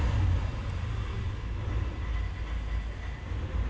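A steady low background rumble with a faint even hiss above it.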